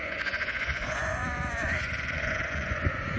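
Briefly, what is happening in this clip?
A flock of sheep bleating.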